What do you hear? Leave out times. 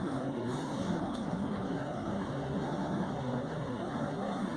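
Steady, even rush of air from an electric floor fan running.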